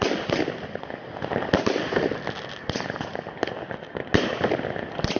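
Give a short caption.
Consumer fireworks going off.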